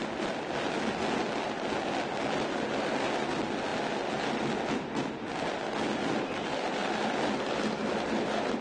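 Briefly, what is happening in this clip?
Large football stadium crowd cheering loudly and steadily, with a dense crackle of fireworks going off through it.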